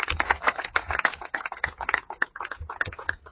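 A small group of people applauding, many quick hand claps overlapping irregularly.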